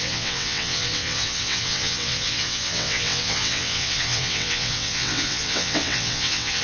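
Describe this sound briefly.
Chicken drumsticks sizzling and crackling steadily in hot mustard oil in a frying pan, nearly cooked through.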